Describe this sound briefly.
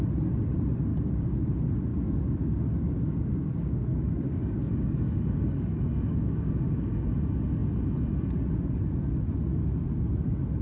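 Cabin noise inside a Boeing 737 MAX on approach with flaps down: a steady low rumble of its CFM LEAP-1B engines and the airflow.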